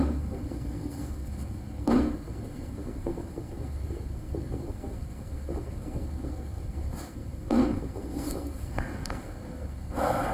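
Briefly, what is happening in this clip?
A screwdriver pressed and scraped across the glass back of a Huawei Nova 3i in a scratch test.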